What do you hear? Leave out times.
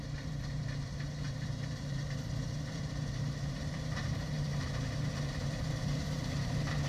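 John Deere 2254 combine harvester's diesel engine and threshing machinery running steadily while cutting wheat.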